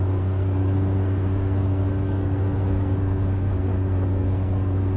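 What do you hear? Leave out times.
Off-road vehicle's engine running steadily under load while climbing a gravel trail.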